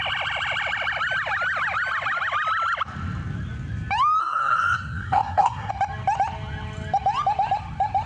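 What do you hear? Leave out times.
Police car sirens sounding as the vehicles pass, switching between patterns.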